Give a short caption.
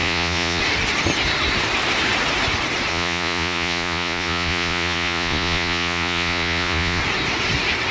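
Steady wash of noise from a huge feeding seabird flock of brown pelicans, sooty shearwaters and gulls on the water: massed splashing and calls blurring into one hiss, with wind rumbling on the microphone.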